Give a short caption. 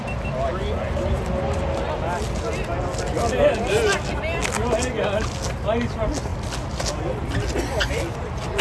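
Indistinct chatter of a group of people talking at once, with no clear words, over a low steady background hum.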